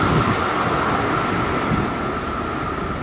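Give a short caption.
ICE high-speed electric train passing at speed.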